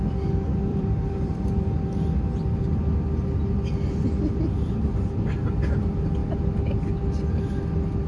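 Airbus A320 cabin noise heard from a window seat: a steady engine hum and low rumble with a steady mid-pitched tone that pulses for the first couple of seconds, and a few faint rattles around the middle.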